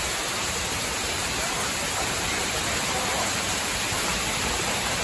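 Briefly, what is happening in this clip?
Heavy rain pouring steadily during a severe thunderstorm, a dense even hiss.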